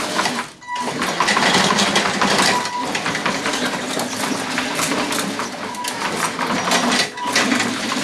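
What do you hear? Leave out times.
Electric track-drive motors of a remote-control tracked lawn mower whining and grinding as it drives and turns under a rider's weight, with its mowing engine not running.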